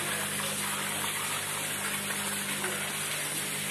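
Steady, fairly quiet hiss of running or splashing water with a low, even electric hum underneath, of the kind made by a running pump or aerator.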